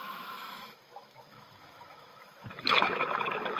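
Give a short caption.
Scuba diver breathing through a regulator, heard close up underwater.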